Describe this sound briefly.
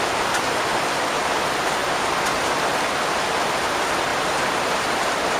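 Rain falling on a house roof that is not metal, heard from inside the attic directly beneath it: a steady, even hiss of rain.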